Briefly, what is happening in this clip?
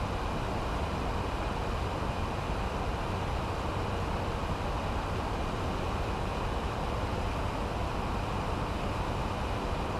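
Weight-shift microlight trike in level flight: its engine and pusher propeller drone steadily under a heavy rush of wind over the wing-mounted microphone.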